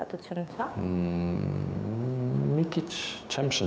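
A low man's voice holding a long drawn-out hum or vowel for about two seconds, steady at first and wavering in pitch toward the end, between short bits of speech.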